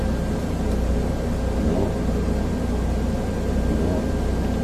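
Steady low machine hum with a faint high whine held over it.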